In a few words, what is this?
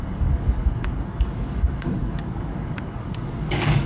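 remote control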